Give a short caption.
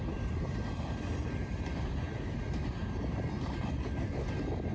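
Double-stack intermodal freight train rolling past close by: a continuous rumble of container cars on the rails.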